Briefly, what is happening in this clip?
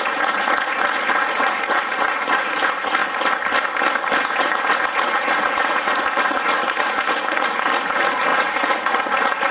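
Theatre audience applauding.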